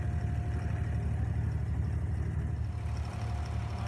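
Diesel engine of an abra, a wooden water taxi, running steadily under way, heard from on board as a low drone with a faint steady whine above it.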